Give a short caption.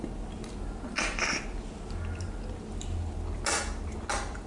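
Close-up eating sounds: wet mouth clicks and smacks while chewing, and fingers working rice on a glass plate.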